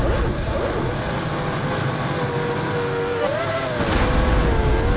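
Formula One race car engine running at high revs, its pitch holding steady and then wavering up and down from about three and a half seconds in.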